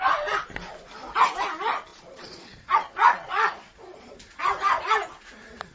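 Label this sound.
dog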